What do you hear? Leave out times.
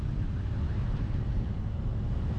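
Motorcycle engines and heavy wind rumble on the microphone while riding along a highway.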